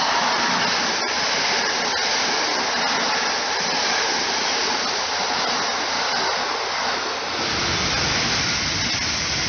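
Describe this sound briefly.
MARC commuter train passing close at speed: a steady rush and rumble of the coaches on the rails.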